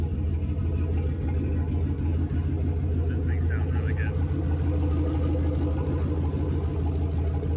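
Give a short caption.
Turbocharged 6.0 LS V8 idling steadily, its level even throughout.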